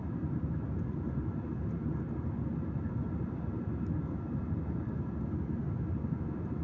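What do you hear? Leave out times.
Steady cabin noise of a jet airliner in flight, heard from a window seat: a constant low rush of engines and airflow with a faint steady hum.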